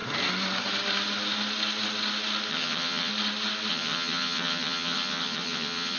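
Electric mixer-grinder (mixie) blender switching on abruptly just after the start and running at a steady speed with a constant hum and whirr, blending carrot pieces, orange segments and water into juice.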